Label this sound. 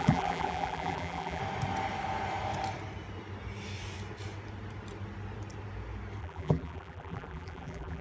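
motor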